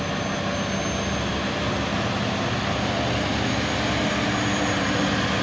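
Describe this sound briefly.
Heavy trucks and cars passing on a curve, their engines running over tyre and road noise.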